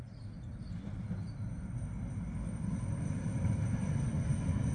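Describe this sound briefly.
CAF Urbos tram approaching along the track, its low running rumble growing steadily louder as it nears, with a thin steady high whine above it.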